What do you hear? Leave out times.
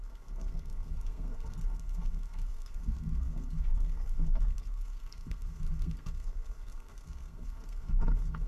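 Muffled underwater sound as heard by a camera in its housing.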